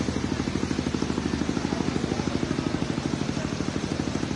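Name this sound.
engine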